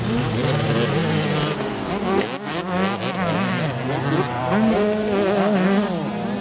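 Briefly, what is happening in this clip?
Several two-stroke motocross bikes racing together, their engines revving up and dropping back in overlapping rising and falling pitches as the riders work the throttle.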